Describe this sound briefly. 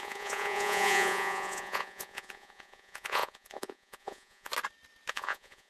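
Scattered clicks and light rattles of small plastic and metal parts being handled: wires, a plug and its screws.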